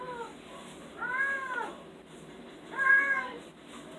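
Domestic cat meowing three times, each meow rising then falling in pitch, the third the loudest. Two sharp clicks, one at the start and one near the end.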